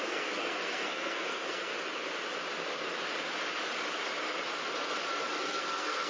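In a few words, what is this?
water deluge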